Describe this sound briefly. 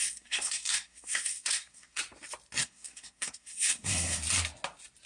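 Plastic packaging being handled and torn open around a tube of silicone grease: a string of irregular sharp crackles and rips.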